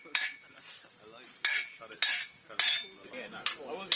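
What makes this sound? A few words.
anvil hammering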